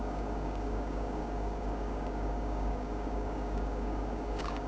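Steady electrical hum and hiss with a couple of faint steady tones, and a single brief click about four and a half seconds in.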